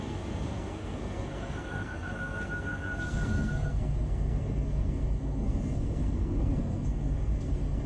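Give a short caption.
Renfe passenger train.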